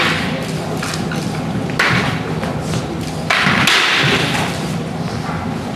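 Sharp clacking impacts of simulated longswords in sparring: one at the start, one about two seconds in, and two in quick succession a second and a half later, each ringing on in a large hall.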